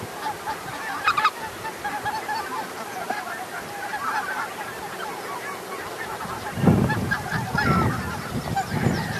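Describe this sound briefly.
A large flock of geese calling all the time: a dense chorus of overlapping honks, with single louder calls standing out now and then.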